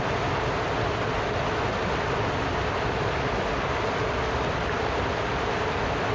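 River running high, washing steadily over rocks and riffles.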